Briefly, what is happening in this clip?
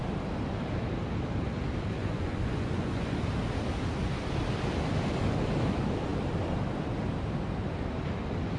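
Machine-made waves in an artificial surf pool, rushing and breaking.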